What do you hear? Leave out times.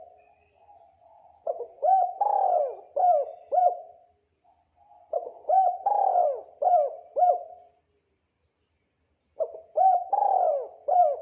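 Spotted dove cooing.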